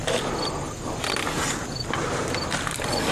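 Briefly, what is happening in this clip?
Irregular footsteps and rustling crunches in dry field vegetation.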